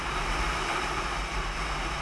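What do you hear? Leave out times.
A vehicle's engine running under way.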